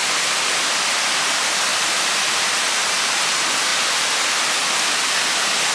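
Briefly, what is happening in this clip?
Steady, even rushing of water, unbroken.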